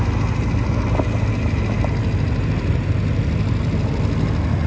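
Small cruiser-style motorcycle engine running steadily at low revs as the bike rolls slowly.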